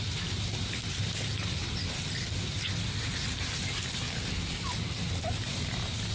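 Boston terrier puppies scuffling on grass, with a couple of faint short squeaks about five seconds in, over a steady low hum.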